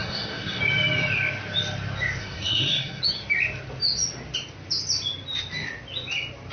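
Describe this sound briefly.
Birds chirping, many short whistled calls one after another, over a low steady hum.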